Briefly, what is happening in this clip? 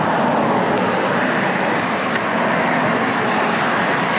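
Steady rushing noise of road traffic passing over the bridge.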